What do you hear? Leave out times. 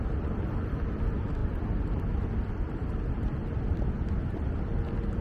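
Steady city street ambience: a low rumble of traffic with a faint steady hum, and no single event standing out.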